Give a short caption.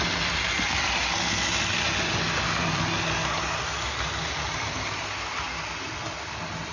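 Hornby APT OO-gauge model train running on sectional track, its electric motor humming and its wheels rattling over the rail joints.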